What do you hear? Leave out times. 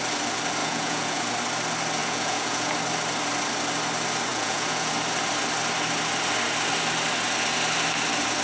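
Steady mechanical hum of espresso-bar equipment, with a low note that pulses in an even, slow rhythm.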